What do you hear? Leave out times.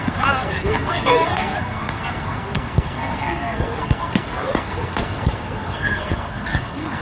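Distant voices of players and spectators calling out around a youth baseball field, with irregular sharp clicks and knocks scattered throughout.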